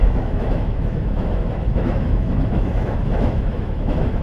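KiHa 40 series diesel railcar KiHa 40-587 running on the line: a steady low rumble with recurring surges of rail noise.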